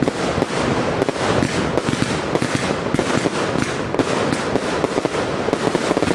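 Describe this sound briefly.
Fireworks display: a continuous barrage of closely packed pops, bangs and crackles from aerial shells and comets going off, with no let-up.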